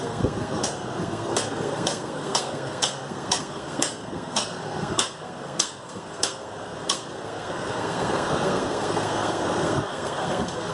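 Butcher's cleaver chopping through mutton ribs on a wooden chopping block: a run of sharp chops about two a second, then a pause of a few seconds before a few more chops near the end.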